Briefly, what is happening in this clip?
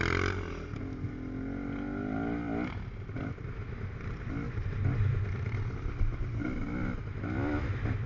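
Dirt bike engine ridden on a rough trail, its pitch rising and falling again and again as the throttle opens and closes, heard from the rider's helmet.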